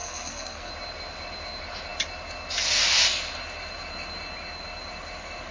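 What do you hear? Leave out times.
WDG-4G (EMD GT46ACe) diesel locomotive idling at a distance, a steady low rumble.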